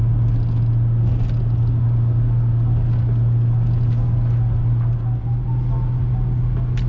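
Steady low drone of engine and road noise heard inside an older Volkswagen's cabin while it is driving, with one sharp click near the end.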